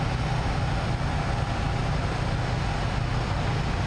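Vehicle engines running steadily, a low drone with a haze of noise over it.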